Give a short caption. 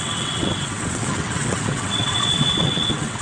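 Steady rumble of motor vehicles on the move.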